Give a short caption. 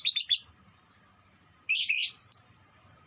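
Young Fischer's lovebird giving short high chirps.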